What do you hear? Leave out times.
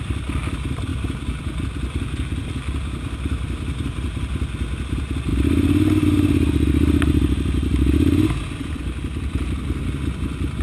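Ducati Monster 795's air-cooled V-twin engine running at low revs with a fast, even pulse while the bike rides.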